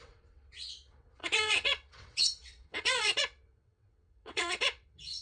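Monk parakeet calling: four short squawks with a wavering pitch, roughly one every second and a half, with softer high chirps in between.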